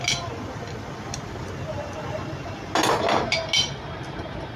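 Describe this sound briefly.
Aluminium steamer pots clanking as the stacked tiers are lifted off the stove and set down. Scattered metal knocks and clatters.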